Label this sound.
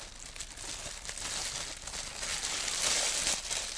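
plastic wrapping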